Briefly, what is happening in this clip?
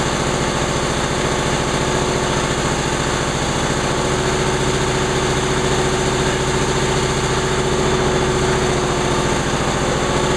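1930 Atlas Diesel type C2DKV monoblock diesel compressor running steadily at an even speed.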